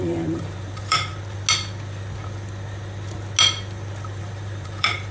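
Four sharp clinks, spread irregularly over several seconds, of a ceramic plate knocking against the rim of a stainless steel pot as sliced bitter gourd is slid off it into the water, over a low steady hum.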